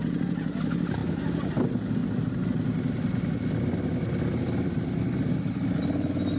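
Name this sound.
motorcycle engine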